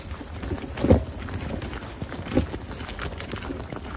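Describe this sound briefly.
Footsteps crunching on a gravel-and-dirt path while walking, with three heavier thumps among lighter steps and a steady low rumble underneath.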